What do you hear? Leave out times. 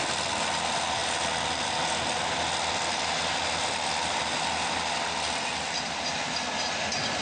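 County 1174 four-wheel-drive tractor's diesel engine running steadily under ploughing load, pulling a four-furrow reversible plough, heard close up from on board the tractor.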